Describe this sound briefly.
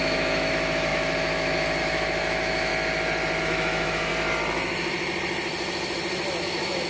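CNC stone router running, with a steady electric whine and hum from its machinery.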